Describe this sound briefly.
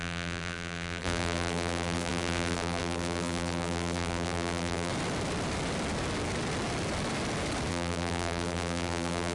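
Boeing F4B-2 replica biplane in flight, heard from cameras on the airframe.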